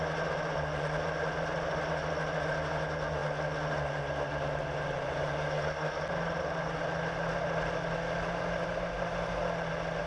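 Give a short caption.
Quadcopter's electric motors and propellers whirring steadily, heard close up from the camera mounted on the drone.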